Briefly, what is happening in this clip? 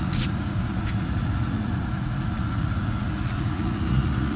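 A 2014 Dodge Charger's engine idling steadily, a low even hum.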